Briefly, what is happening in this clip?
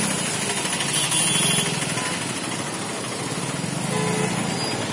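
Busy street traffic: auto-rickshaw and motorbike engines running in a steady din, with a few short horn toots.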